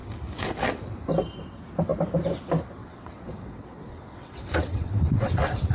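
Scattered short knocks and clicks of handling, over faint outdoor ambience with thin bird chirps about one and a half to three and a half seconds in.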